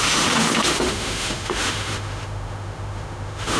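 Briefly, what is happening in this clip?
Large paper instruction sheets and building plans being unfolded and handled, rustling and crinkling in irregular bursts with quieter pauses between.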